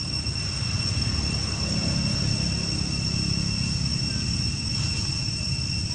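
Steady outdoor background: a continuous high-pitched whine at two pitches, one an octave above the other, over a low rumble, with no monkey calls.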